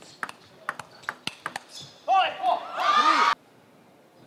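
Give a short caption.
Table tennis rally.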